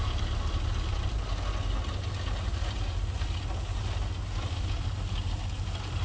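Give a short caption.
Dump truck engine running steadily while the raised bed tips out crushed stone, the rock pouring and sliding out in a continuous rush.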